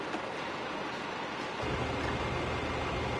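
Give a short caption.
Steady rush and bubbling of aerated water in live seafood tanks.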